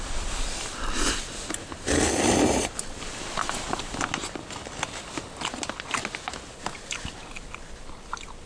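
A person eating noodles: a loud slurp about one and a half seconds in, then a run of short wet clicks from chewing and mouth smacks.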